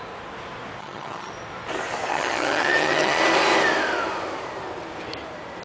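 Q5 robot vacuum beeping twice as its buttons are pressed, then its motor whirs up with a rising whine, holds, and winds down as it is switched off, with a click near the end.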